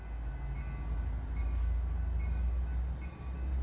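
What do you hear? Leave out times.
An approaching train's multi-note horn sounds a short faint blast.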